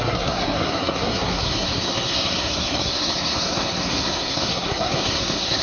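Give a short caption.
Sawmill table circular saw ripping a mahogany log lengthwise: a loud, steady machine noise of the spinning blade cutting through the wood.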